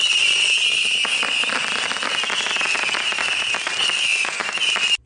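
Fireworks going off: dense crackling under a high, steady whistle. It all cuts off suddenly near the end.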